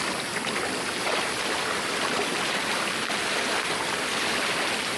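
Steady wash of moving water, with faint, short clicks scattered through it.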